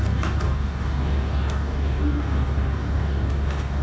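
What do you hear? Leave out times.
Steady low hum with a hiss underneath.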